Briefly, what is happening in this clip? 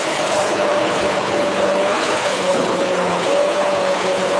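Jetboat engine and water jet running steadily at speed, a continuous whine that wavers slightly in pitch, over the hiss of rushing river water.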